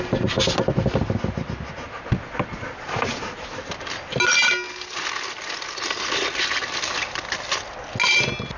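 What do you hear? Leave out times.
Drink being poured from a carton into an insulated tumbler, with clinks and knocks of containers set down and handled between pours.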